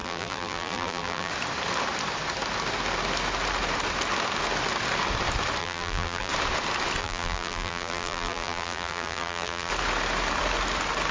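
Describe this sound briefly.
Heavy rain pouring down onto pavement, parked cars and trees: a steady hiss flecked with individual drops.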